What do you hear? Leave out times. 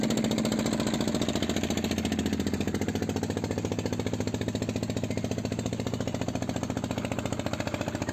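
Old Petter stationary engine running steadily with a rapid, even thudding beat as it drives a belt-driven water pump.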